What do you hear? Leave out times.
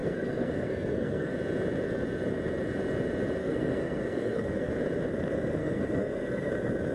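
Steady rushing of wind and road noise from a moving vehicle, picked up by a camera mounted on it, with a faint steady hum under it.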